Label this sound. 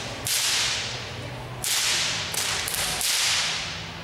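whip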